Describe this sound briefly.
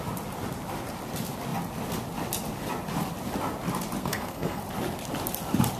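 Hoofbeats of a Westphalian mare trotting on dirt arena footing, a steady run of strikes.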